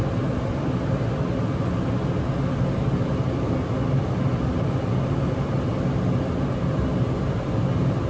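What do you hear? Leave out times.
Steady mechanical hum with a hiss, unchanging throughout.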